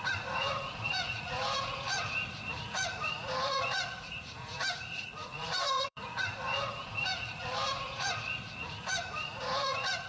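A flock of geese honking, with many overlapping calls repeating throughout. The calls drop out for an instant about five and a half seconds in.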